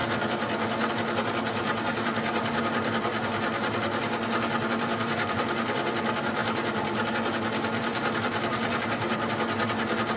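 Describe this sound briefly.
Mini lathe running steadily while a small-nose-radius carbide insert turns a delrin bar. The motor and gear drive make a constant whine with a fast, even buzz.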